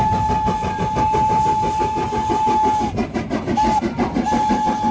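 Steam locomotive whistle blowing one steady note: a long blast of about three seconds, a short toot, then another long blast starting near the end, over the rapid rhythmic beat of the running locomotive.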